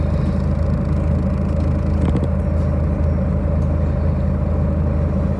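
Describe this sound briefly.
City bus driving, heard from inside the passenger cabin.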